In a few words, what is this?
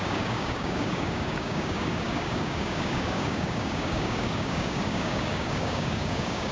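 waterfall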